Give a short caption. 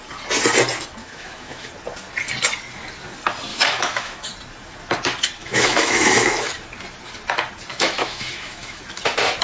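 A person slurping rice noodles and sipping broth from a paper cup.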